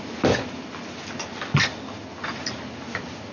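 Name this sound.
handling noise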